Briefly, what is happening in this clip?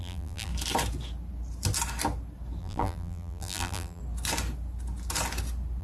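Chef's knife slicing green chili peppers into long strips on a wooden cutting board.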